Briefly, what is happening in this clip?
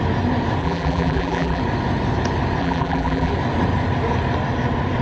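Engine of a truck-mounted mobile crane running steadily, a constant low drone.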